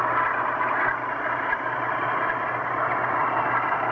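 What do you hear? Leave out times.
OO gauge model Class 47 locomotive hauling a train of model oil tank wagons, with a steady running noise from the model and its wagons rolling along the track.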